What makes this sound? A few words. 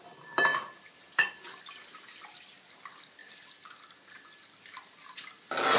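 pouring water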